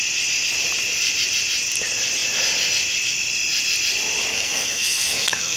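Steady high chorus of night insects, even and unbroken, with one sharp click near the end.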